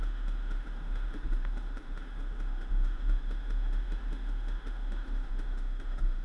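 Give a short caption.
KTM 300 EXC's two-stroke single-cylinder engine on the move off-road, with clatter from the bike.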